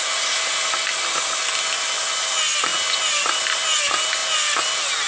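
Portable table saw running, its blade cutting a groove along wooden boards fed against the fence. The motor's whine dips briefly several times as the blade takes load. It drops quickly in pitch and stops abruptly near the end.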